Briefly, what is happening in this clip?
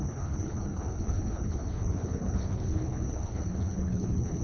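A steady high-pitched insect drone over a low rumble.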